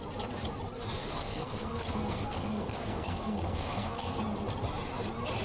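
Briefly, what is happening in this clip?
Delta 3D food printer's stepper motors running as the arms move the extruder while printing, whining in short rising and falling sweeps over a steady low hum.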